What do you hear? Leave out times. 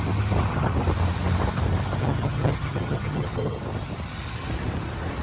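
Road noise from a moving vehicle: a steady low rumble of engine and tyres, with wind buffeting the microphone.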